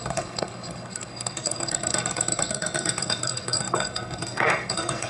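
Light clinking of a small glass bowl and a mini whisk against a glass mixing bowl, with faint ringing and a sharper clink about four and a half seconds in.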